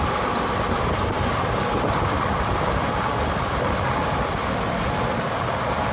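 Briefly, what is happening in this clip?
Diesel engine of a large AGCO rubber-tracked tractor.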